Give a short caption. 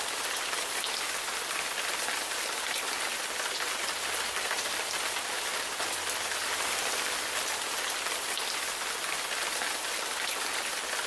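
Steady hiss of heavy rain.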